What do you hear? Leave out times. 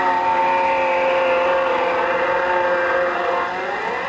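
Racing sports car engines going past at speed.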